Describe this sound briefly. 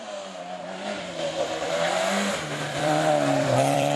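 Small four-cylinder rally hatchbacks driven hard up a hill-climb course, one after the other. Each engine's pitch climbs under full throttle and drops sharply at every gear change.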